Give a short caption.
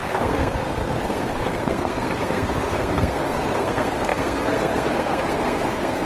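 Heavy rain pouring down steadily.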